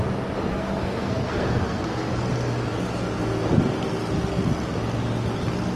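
Steady low rumble of city traffic and engines, with a couple of brief low thumps about three and a half seconds in.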